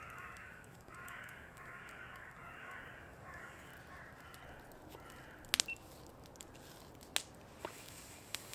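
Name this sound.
crow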